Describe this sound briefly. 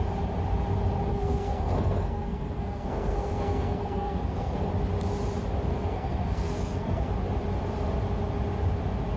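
Bombardier T1 subway car running between stations, heard from inside the car: a steady rumble with a held whine.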